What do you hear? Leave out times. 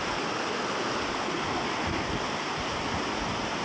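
Mountain stream rushing steadily over rocks in a small cascade.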